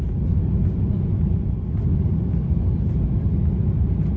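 Airbus A350-1000 cabin noise in the climb: a steady, loud, low rumble of engines and rushing air heard from an economy seat, with a few faint ticks.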